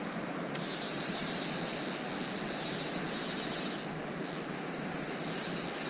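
Fly reel's click-and-pawl ratchet buzzing as line is wound onto it. It starts about half a second in and comes in three spells with short pauses between, over a steady low hiss.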